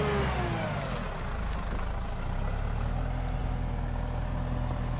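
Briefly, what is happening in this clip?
Diesel engines of forestry tractors working hard while skidding logs through deep mud, revving up and easing off.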